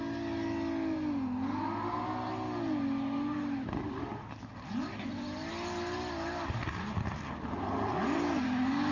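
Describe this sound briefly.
BMW E30 drift car on track: the engine revs rise and fall again and again as it holds a drift, over the hiss of spinning, squealing tyres.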